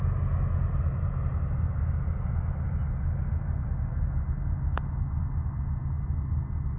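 Light propeller plane's engine droning overhead and slowly fading, over a steady low rumble. About four and a half seconds in, one sharp click of a putter striking a golf ball.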